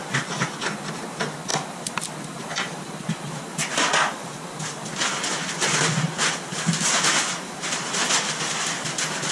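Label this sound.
pry bar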